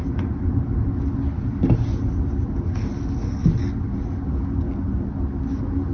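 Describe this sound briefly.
Yarn being drawn through needlepoint canvas: several faint, soft rasps as the thread is pulled through the mesh.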